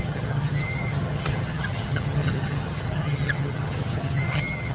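Three short, high-pitched animal calls, each a brief whistle that rises slightly and then holds: one at the start, one just under a second in and one near the end. Faint scattered ticks fall between them, over a steady low hum.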